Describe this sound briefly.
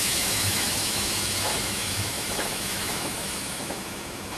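A man blowing up an inflatable pony toy by mouth: long hisses of breath pushed through its valve, about five blows.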